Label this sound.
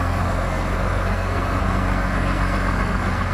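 wheel loader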